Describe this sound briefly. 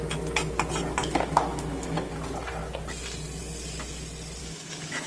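Steel slotted spatula stirring in a kadai, with irregular scrapes and taps on the pan over a faint sizzle of spices and vegetables frying in a little oil.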